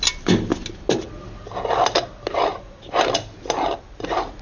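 Short scraping and clinking strokes of metal handling, several in a row from about two seconds in: an aluminium moka pot's top being twisted onto its base and the pot handled.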